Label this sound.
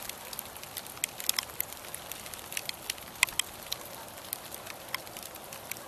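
falling snow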